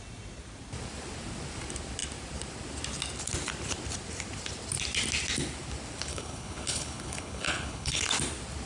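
Scattered light clicks and taps of small squeeze bottles and their plastic caps being handled and opened, in short clusters.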